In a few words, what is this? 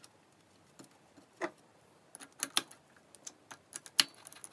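timing chain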